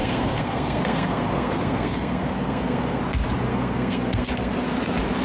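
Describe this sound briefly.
Gel-slicked hands rubbing and sliding over a bare foot and calf in a leg massage: soft swishes of skin on skin coming and going, with a few short sharp taps.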